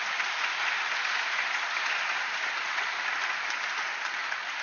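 Congregation applauding steadily: many hands clapping together in a dense, even patter.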